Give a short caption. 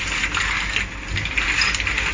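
Crumpled newspaper and glossy printed paper crinkling and rustling in irregular bursts as it is pulled off a ceramic jar, with a few small crackles.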